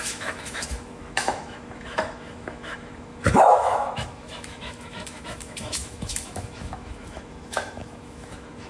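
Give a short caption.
Pet dogs panting and mouthing a toy.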